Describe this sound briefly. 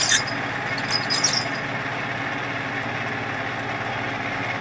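Metal lathe running while a drill bit fed from the tailstock bores out the centre hole of a snowmobile drive clutch, with a steady cutting whine over the motor hum.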